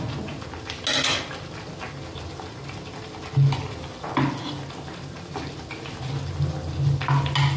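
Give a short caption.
Banana malpua batter frying in oil in a nonstick pan, with a few clinks and knocks of a utensil against the cookware.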